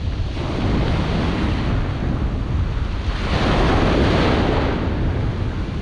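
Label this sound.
ocean surf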